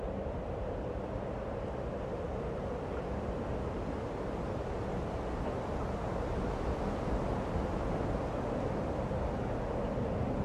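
Steady outdoor rushing noise with a low rumble, unbroken and even throughout, with no distinct knocks from the blocks.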